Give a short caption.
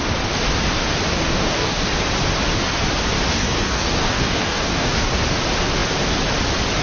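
Steady, unchanging pink noise: an even static hiss like a radio not tuned to a station.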